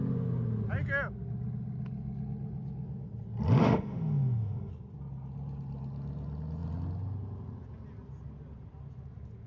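C8 Chevrolet Corvette's V8 with a Borla aftermarket exhaust, revved in short blips as the car rolls away. A sharp rev about three and a half seconds in is the loudest moment. Then it settles to a low, steady note that fades as the car moves off.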